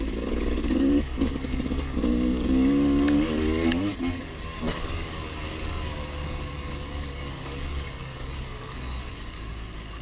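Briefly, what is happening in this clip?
Dirt bike engine running under changing throttle while riding a rough gravel trail, with stones clattering under the tyres.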